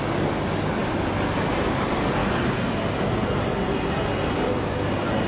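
Steady city street traffic noise with a low hum from vehicle engines.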